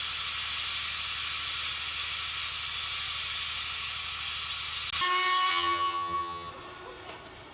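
Ivatt Class 2MT 2-6-0 steam locomotive No. 46447 hissing steadily as it blows off steam, then giving one short, loud whistle blast about five seconds in.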